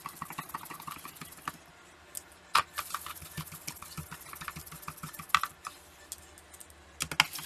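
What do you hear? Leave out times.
Small screwdriver driving screws back into an Acer TravelMate P215 laptop's bottom cover: scattered sharp clicks and short runs of rapid ticking as the screws are turned and seated.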